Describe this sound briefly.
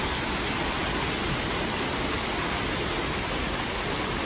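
Whitewater of the Maligne River rushing through a narrow limestone gorge: a loud, steady rush of water.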